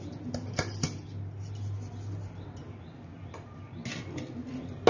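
Tamarind curry gravy heating in a clay pot, with scattered small pops and crackles over a steady low hum. A sharp click about five seconds in is the loudest sound.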